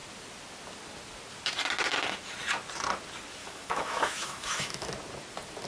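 A page of a photo album being turned by hand. A crisp crackle of paper comes about one and a half seconds in, followed by softer rustling as the page goes over.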